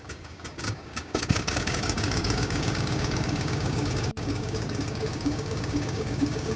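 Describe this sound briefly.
A car driving on a gravel road, heard from inside the cabin: the engine runs steadily with a pulsing low drone, and frequent sharp ticks and knocks come from the tyres on loose gravel.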